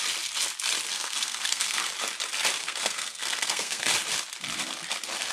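Plastic packets of diamond-painting drills crinkling and rustling continuously as they are handled and pulled out of their packaging.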